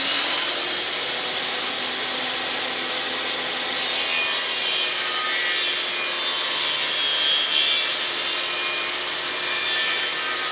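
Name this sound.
table saw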